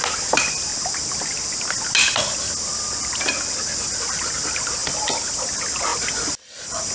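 A few sharp knocks of hard objects on a rock, the loudest about one and a half seconds in, over a steady high-pitched hiss. The sound drops out briefly near the end.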